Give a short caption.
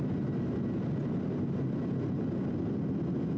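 Steady low drone of a jet airliner heard from inside the cabin: the engines and rushing air make an even, unbroken noise.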